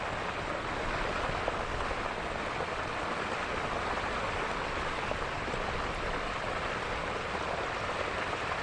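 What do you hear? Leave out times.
Hot oil bubbling and sizzling steadily in a propane turkey fryer pot as a whole turkey fries in it.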